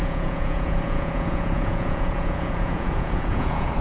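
KTM Duke motorcycle running at a steady cruising speed, heard from the bike itself: a steady engine hum under heavy road and wind rumble.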